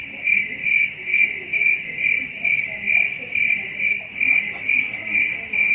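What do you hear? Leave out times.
Crickets chirping.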